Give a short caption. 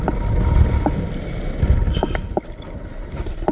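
A series of about a dozen sharp, irregular clicks and knocks from hands and pliers handling a freshly caught crappie in a plastic bucket aboard a plastic kayak, over a low rumble.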